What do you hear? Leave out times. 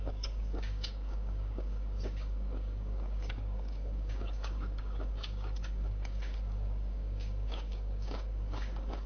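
Close-miked chewing of coiled sausage: many irregular wet clicks and smacks from the mouth, over a steady low hum.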